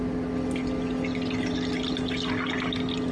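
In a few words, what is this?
juice pouring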